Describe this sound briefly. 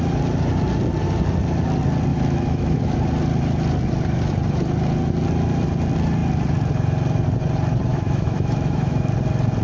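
Small motorcycle engine running steadily while riding along.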